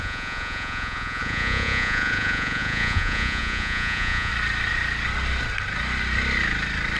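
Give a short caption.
Enduro motorcycle engine revving up and down as the bike rides a rocky trail, with clatter and a few sharp knocks of the bike striking stones.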